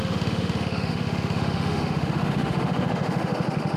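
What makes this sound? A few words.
boat engine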